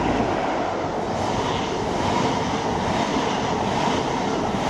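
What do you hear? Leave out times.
Diesel High Speed Train with Class 43 power cars: first one running away at speed.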